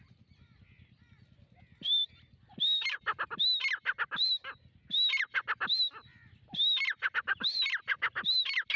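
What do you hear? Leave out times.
Grey francolins calling.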